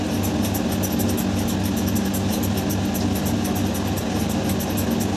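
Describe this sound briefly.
Electric hair clipper running with a steady buzz, with many fine rapid clicks on top.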